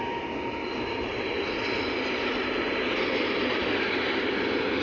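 Container freight train hauled by a Mercitalia Rail E.494 electric locomotive passing close by, with a steady rumble of wheels on the rails that grows a little louder about two seconds in.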